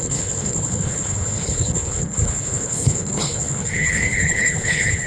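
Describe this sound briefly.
Steady, high-pitched trilling of insects.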